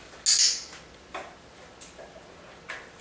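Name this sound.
clicker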